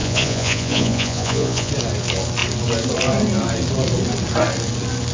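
Thick wagyu steak searing on a steel teppanyaki griddle: a steady sizzle in its rendered fat, with frequent small crackles and pops, several a second.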